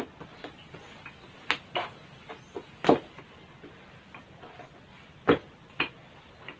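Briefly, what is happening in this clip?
Wooden rolling pin knocking and clicking against the table as dough is rolled out: irregular sharp knocks.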